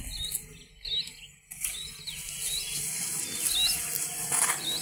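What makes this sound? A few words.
sheep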